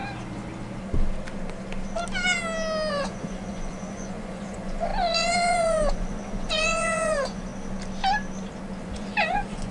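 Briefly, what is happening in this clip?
Siberian forest cat meowing again and again, begging to be let outside: about a dozen short meows, each falling in pitch.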